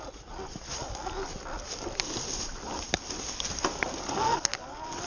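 Sur-Ron Light Bee X electric dirt bike ridden hard over a rough trail: the electric motor's whine rises and falls with the throttle, strongest near the end. Over it come a rattle of chain and suspension and many sharp clicks and knocks as the bike runs over the bumpy ground.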